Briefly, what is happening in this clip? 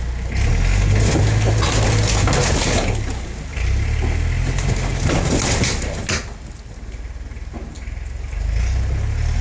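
Tractor backhoe's engine running as the arm tears into an old wooden shed.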